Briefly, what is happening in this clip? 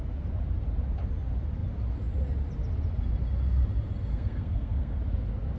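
Steady city street traffic noise with a heavy low rumble, and indistinct voices of people nearby.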